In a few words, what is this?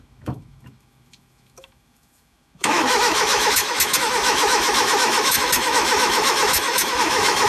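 car engine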